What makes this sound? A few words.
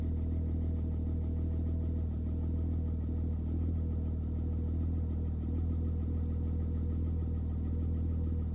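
diesel engine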